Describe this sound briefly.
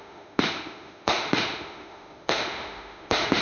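Fireworks display.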